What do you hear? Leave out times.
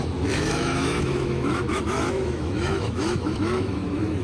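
Monster truck engines, supercharged V8s, revving hard with their pitch repeatedly rising and falling. A few louder rushes of noise come over the top.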